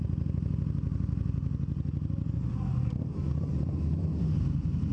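Harley-Davidson V-Rod Muscle's 1250 cc liquid-cooled V-twin running at low speed as the bike is ridden slowly, a steady rapid exhaust pulse.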